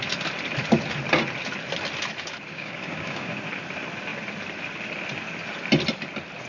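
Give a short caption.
Water running from a kitchen faucet into a small sink while a pot is washed, with scattered knocks and clinks of the pot and utensils.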